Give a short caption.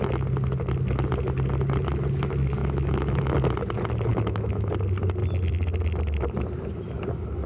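Motorcycle engine running while riding.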